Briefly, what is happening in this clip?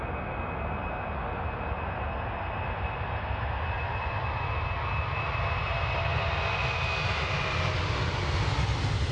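Boeing jet airliner's turbofan engines at takeoff thrust as it rolls down the runway and past.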